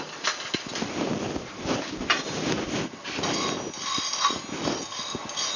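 Rustling and handling noises, then from about halfway through a slotted spatula stirring whole coriander seeds and black peppercorns in a dry nonstick frying pan: a dense run of fine rattling and clicking as the seeds scatter and scrape across the pan while they toast.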